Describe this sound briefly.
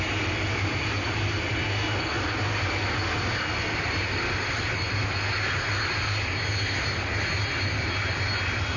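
Jet engines of several small jet trainers running on the ground, a loud, steady whine over a low rumble.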